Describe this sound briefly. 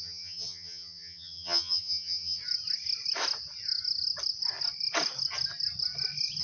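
Insects chirping.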